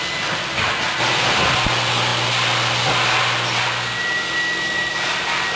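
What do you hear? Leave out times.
Steady machine noise of a running robotic automation cell.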